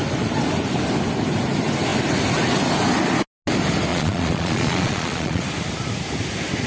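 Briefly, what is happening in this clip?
Sea surf breaking and washing up the beach in a steady roar, with wind buffeting the microphone.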